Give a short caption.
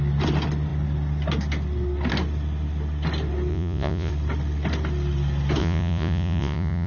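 Lovol FR60E2 mini crawler excavator's diesel engine running steadily as the machine slews, digs and raises its tracks.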